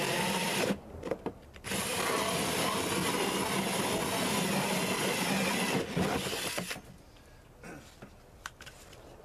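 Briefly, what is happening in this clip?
Cordless drill turning a 4-inch hole saw through the side of a thick plastic Brute 32-gallon trash can, cutting in three spells with short pauses.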